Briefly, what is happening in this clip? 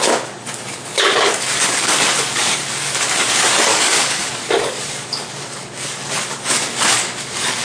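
Cellophane and bubble wrap crinkling and tearing in irregular bursts as the plastic is cut and pulled off a wrapped wheel.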